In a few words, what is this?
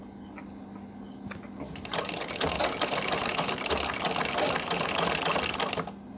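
sewing machine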